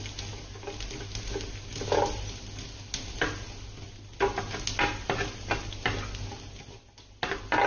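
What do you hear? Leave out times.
Wooden spatula scraping and tapping irregularly across a nonstick grill pan, stirring chopped cashews as they fry in a little oil to turn golden brown, over a faint sizzle.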